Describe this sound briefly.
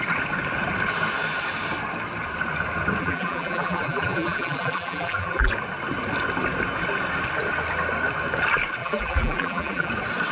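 Underwater sound picked up by a diver's camera in its housing: a steady hum and hiss, with a few dull knocks now and then.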